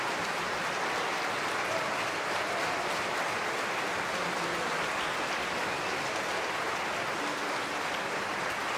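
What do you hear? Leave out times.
Large concert-hall audience applauding steadily.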